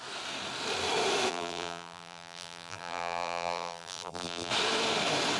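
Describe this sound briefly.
A man blowing hard by mouth onto partly lit charcoal briquettes in a smoker's charcoal basket to feed air to the fire.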